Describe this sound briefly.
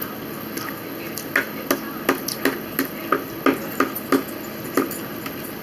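Eating at a table.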